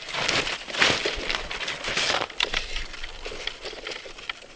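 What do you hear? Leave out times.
Snowshoes crunching and scraping on hard, crusted snow as a person shuffles and turns in place, in irregular crunches.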